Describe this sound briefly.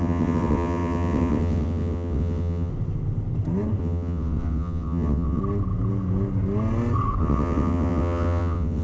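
Car engine heard from inside the cabin, revving up and dropping back again and again as the car is driven hard around a course, with tyres squealing in long stretches as the car slides through the corners.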